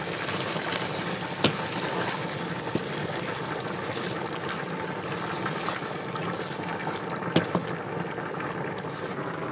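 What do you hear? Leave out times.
Food boiling and simmering in pots on a stovetop, a steady bubbling with a couple of sharp clinks.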